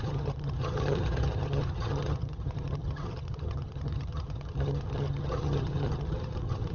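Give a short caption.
Steady low rumble of a car's engine and tyres on a wet road, heard from inside the cabin.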